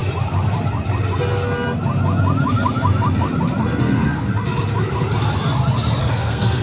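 Siren-like alarm sounding a rapid, repeating rising warble, fading out about five and a half seconds in, over a steady low rumble.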